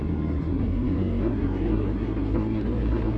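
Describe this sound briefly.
Yamaha WR450F's single-cylinder four-stroke engine running under load as the dirt bike climbs a loose rocky track.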